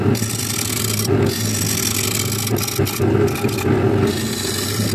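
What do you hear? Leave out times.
A wood lathe motor starts and runs with a steady hum while a turning tool cuts the face of a spinning glued-up ash, mahogany and walnut disc, giving an uneven scraping hiss with many short strokes.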